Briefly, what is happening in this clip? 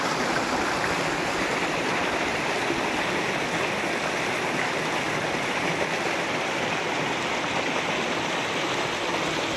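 Mountain stream rushing over rocks and small waterfalls into clear pools.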